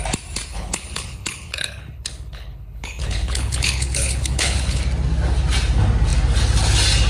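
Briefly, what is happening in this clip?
Hand hammer striking padlock parts on a steel block.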